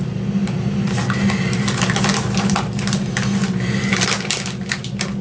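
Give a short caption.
An Old Dutch Project Nice snack bag crinkling and crackling in quick irregular bursts as it is opened and handled, over a steady low hum.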